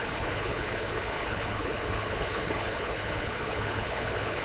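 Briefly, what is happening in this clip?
Steady background noise: a low, even hum under a constant hiss, with no distinct events.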